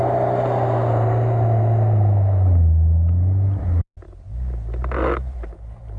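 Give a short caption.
Lada Niva off-roaders' engines driving through snow. First an engine note that falls away.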